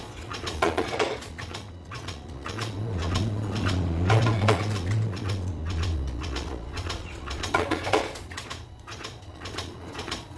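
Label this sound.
cigarette machine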